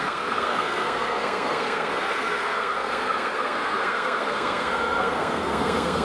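Container wagons of a long intermodal freight train rolling past close by, a steady, even noise of steel wheels on the rails.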